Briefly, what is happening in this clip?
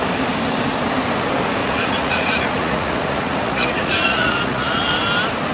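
Steady road noise of a motorcade passing at moderate speed: tyres on asphalt and engines of black Toyota Century sedans and Toyota HiAce vans.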